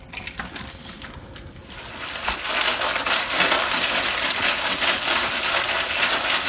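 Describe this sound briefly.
Plastic packaging being handled and crinkled.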